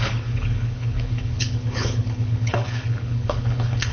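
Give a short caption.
A person eating from a white foam bowl with a spoon: quiet chewing, with scattered small clicks from the spoon and bowl over a steady low hum.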